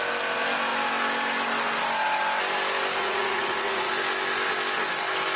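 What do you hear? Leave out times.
Corded jigsaw cutting a circle through the wooden slats of a table top. The motor runs steadily, its pitch shifting as the blade loads up and eases off, with a few brief dips in the sound.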